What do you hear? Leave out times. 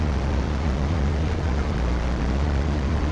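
Cessna 172's piston engine and propeller running steadily in cruise flight: a constant low drone with a wide rush of air noise over it.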